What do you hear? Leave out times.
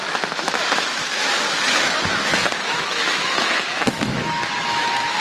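Aerial fireworks bursting overhead.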